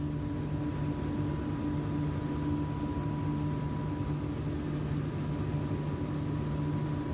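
Steady industrial machinery hum: a constant low drone with a thin, unchanging high tone above it.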